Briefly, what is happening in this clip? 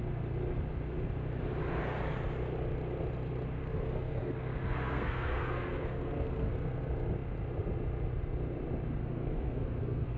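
Motor scooter engine running at a steady cruise, with a constant low hum and road and wind rush on the onboard camera. Four brief swells of rushing noise come through along the way.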